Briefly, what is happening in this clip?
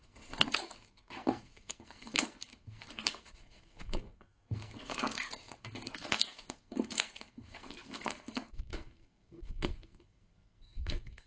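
Clear, pale green jelly slime pressed and kneaded by hands, giving dense, irregular runs of short crackles and clicks with brief pauses between handfuls.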